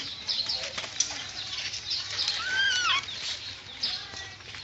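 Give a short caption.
Many short, high-pitched chirps run on throughout.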